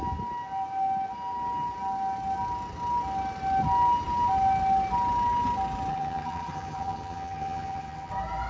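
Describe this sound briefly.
Ambulance siren sounding a steady two-tone high-low pattern.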